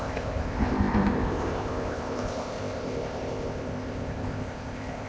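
A car passing close by on the street, its engine and tyre noise loudest about a second in, then settling into a steady traffic rumble.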